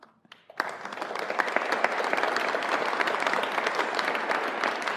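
Audience applauding, breaking out suddenly about a second in and then holding steady.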